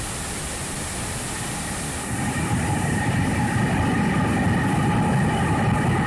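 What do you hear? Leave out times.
Air rushing past a rocket's onboard camera in flight: a loud, steady rush of noise.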